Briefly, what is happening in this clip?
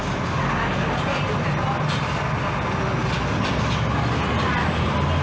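Tatsa Puma D12F city bus's front-mounted six-cylinder diesel engine running with a steady low drone.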